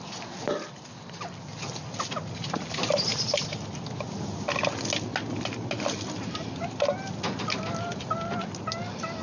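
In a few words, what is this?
chicken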